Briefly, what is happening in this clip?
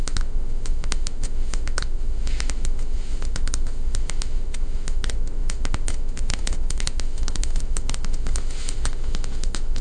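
Long fingernails tapping and scratching on a bumpy rock held close to the microphone: a quick, irregular run of small sharp clicks and scrapes, over a steady low hum.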